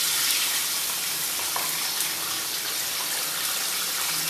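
Beef pieces in thin, watery gravy simmering in a karahi: a steady bubbling sizzle with a few faint pops.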